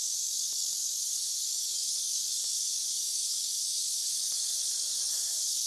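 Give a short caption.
A steady, high-pitched chorus of insects buzzing without pause.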